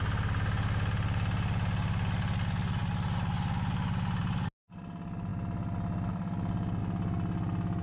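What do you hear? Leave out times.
Yanmar two-wheel hand tractor's single-cylinder diesel engine running steadily under load while plowing a flooded rice paddy.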